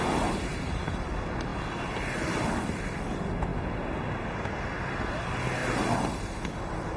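Street traffic, with cars driving past that swell and fade about three times.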